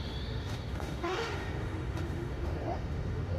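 Badminton racquet striking a shuttlecock once, a single sharp crack about a second in, followed by a short shout from a player. A steady outdoor background hum runs underneath.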